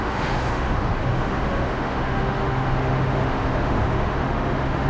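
Road noise inside a moving car's cabin: a steady low engine hum under an even rush of tyre and wind noise.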